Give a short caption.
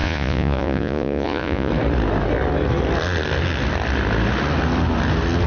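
Off-road rally motorcycle engines running and revving on a dirt track, their pitch rising and falling as the riders work the throttle.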